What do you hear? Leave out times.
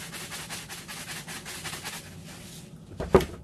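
Salt shaken from a cardboard canister of iodized table salt onto a plate of food.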